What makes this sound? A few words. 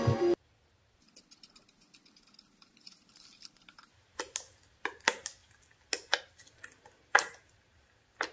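slime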